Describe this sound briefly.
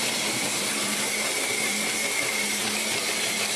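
Märklin model railway running: a steady mechanical whir from the locomotive motor and track, with a thin whine held throughout.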